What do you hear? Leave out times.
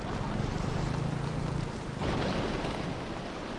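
Steady rushing noise of wind buffeting the microphone over a swollen, fast river.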